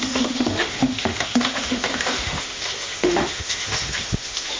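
Food frying in a pan on a stovetop, sizzling steadily with scattered crackles and pops.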